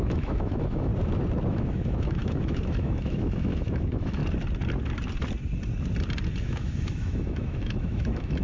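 Wind rushing over the microphone during a fast mountain-bike descent, a steady loud rumble, with the tyres rolling over dirt and dry leaves and the bike rattling in frequent short clicks over bumps.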